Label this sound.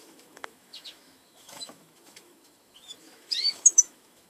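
finch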